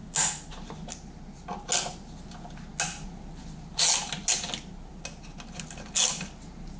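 Hand ratchet clicking in short bursts, about six strokes spaced irregularly, as the bolts holding a dirt bike's ignition coil are undone.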